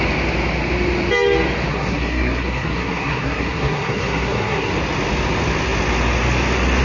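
Diesel engine of a coach bus pulling away and driving past, a steady low rumble that grows louder near the end. One short horn toot about a second in.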